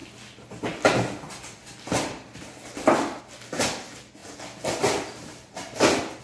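Packing tape and cardboard of a long shipping box being torn and cut open: a series of short tearing sounds, about one a second, seven in all.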